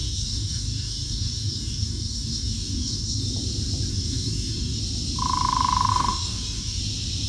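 Steady high-pitched chorus of insects, with a low rumble under it. A little past halfway a single animal call sounds, a pitched note lasting just under a second.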